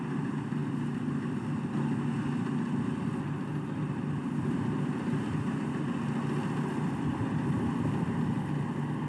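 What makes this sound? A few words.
combine harvester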